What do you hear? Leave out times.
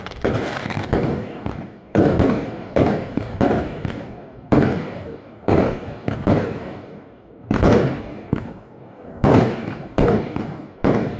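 Fireworks display with aerial shells bursting in quick succession and crackling.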